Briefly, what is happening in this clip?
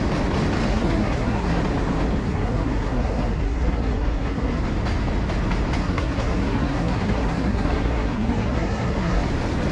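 Freight train rolling past on the rails, a steady loud noise of wheels and cars with a strong low end that holds without a break.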